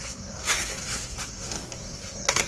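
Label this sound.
footsteps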